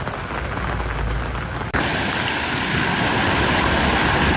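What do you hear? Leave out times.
Heavy rain falling steadily.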